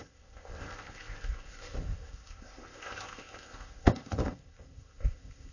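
Wind buffeting the microphone and water against a small fishing boat's hull, with a few sharp knocks between about three and a half and five seconds in.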